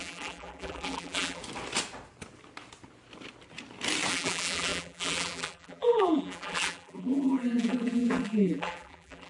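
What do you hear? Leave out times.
Wrapping paper being torn and crumpled off a gift in several noisy rips, with voices talking in between.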